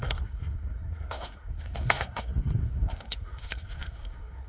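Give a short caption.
Irregular sharp clicks, knocks and scrapes, as of hard objects being handled, over a steady low rumble.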